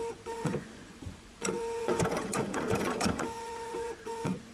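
Sewing machine sewing a blanket stitch slowly in short runs, its motor hum and needle clicks stopping for a moment about a second in and again near the end, where the fabric is turned between stitches around a tight curve.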